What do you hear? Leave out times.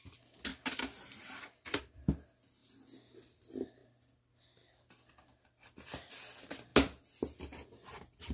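A cardboard box being opened and unpacked by hand: irregular tearing, scraping and crinkling of cardboard flaps and plastic wrapping, with scattered knocks.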